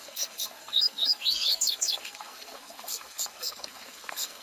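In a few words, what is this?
seedeater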